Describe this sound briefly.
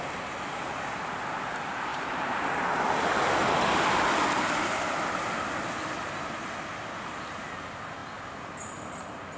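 Steady road traffic noise.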